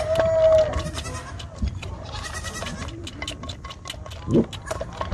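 Bottle-fed kid goat sucking on a bottle nipple: a run of quick, short clicking sucks. A brief high-pitched animal call sounds right at the start.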